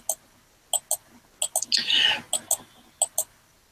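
Computer mouse button clicked repeatedly, about six quick press-and-release double clicks spaced under a second apart, each stepping a font-size setting down one notch. A faint breath is heard about two seconds in.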